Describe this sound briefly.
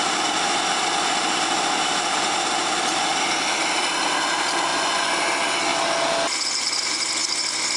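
Ford Taurus engine running at a fast idle of about 2,000 rpm with its intake open, while a garden hose sprays water into the throttle body: a steady hiss of spray and air over the engine, its pitch dipping and recovering now and then as water is drawn in. This is water being fed to the running engine to steam carbon deposits out of the combustion chambers.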